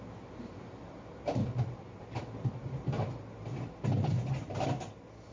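Knocks and clatters of a kitchen cupboard being opened, shut and rummaged: a few sharp knocks starting about one and a half seconds in, and a louder cluster of thuds and knocks around four seconds in.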